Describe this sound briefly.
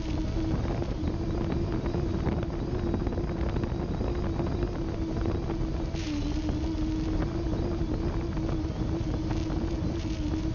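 Electric motors and propellers of a camera drone humming at a steady pitch in flight, with heavy wind rumble on the microphone.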